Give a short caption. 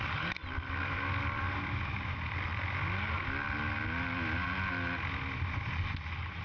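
The rider's own 250-class motocross dirt bike engine heard onboard, revving up and dropping back again and again as the throttle is worked and gears change, with sharp knocks from the bike hitting bumps.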